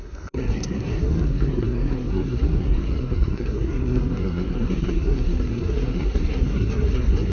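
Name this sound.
rumble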